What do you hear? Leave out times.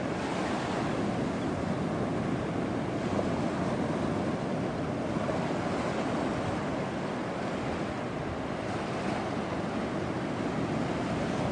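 Ocean surf breaking and washing up on a sandy beach, a steady rush that swells and eases as each wave comes in.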